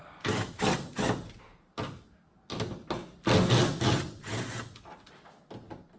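Cordless drill fitted with a socket, undoing the 5/16 bolts that hold a wiper linkage. It runs in several short bursts, the longest and loudest near the middle, with clunks and rattles between.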